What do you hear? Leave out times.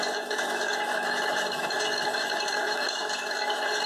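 Electric stainless-steel fruit juicer grinding amla (Indian gooseberries) pressed down its feed chute.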